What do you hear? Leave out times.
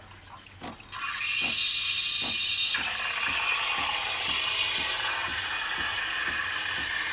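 Nespresso Creatista Plus steaming milk through its steam wand in a steel jug: a few clicks from the machine.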